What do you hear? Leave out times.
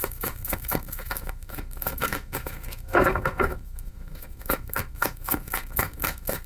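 A tarot deck being hand-shuffled overhand.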